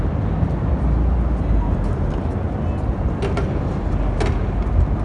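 Outdoor city plaza ambience: a steady low rumble of distant traffic and air, with a few sharp clicks a little past the middle.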